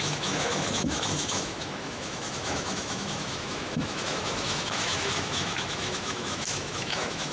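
Pencil drawing on a sheet of paper against a wall: faint scratching strokes, with a few soft knocks.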